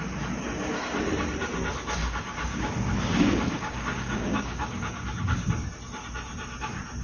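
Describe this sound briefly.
A dog panting steadily with an even, repeating rhythm.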